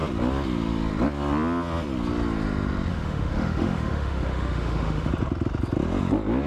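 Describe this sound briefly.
Honda dirt bike's engine being ridden hard, revving up and falling back again and again with the throttle and gear changes.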